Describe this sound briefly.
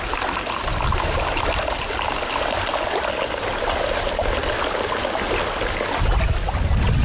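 Coffee poured from an insulated bottle into a metal camp cup, a steady trickling stream.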